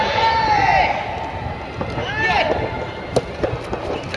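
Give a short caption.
Soft tennis doubles players shouting calls to each other, in bursts through the point. Sharp pops of the soft rubber ball being struck by rackets come between the shouts.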